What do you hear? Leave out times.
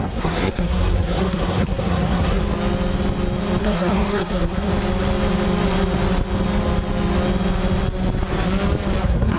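DJI Phantom quadcopter's motors and propellers whining steadily, heard from the drone's own onboard camera, over a low rush of wind on the microphone.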